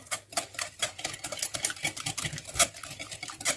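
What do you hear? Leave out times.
Hand whisk beating an egg and sugar in a glass bowl: a quick, irregular run of light clicks and taps as the whisk strikes the glass.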